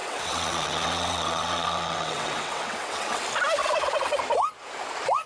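A sleeping man's low, drawn-out snore, then a turkey gobbling loudly about three and a half seconds in, followed by short rising bird calls about twice a second near the end.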